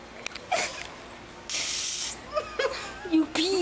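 An aerosol can of silly string sprayed in a hiss lasting about half a second, roughly two seconds in. A woman laughs near the end.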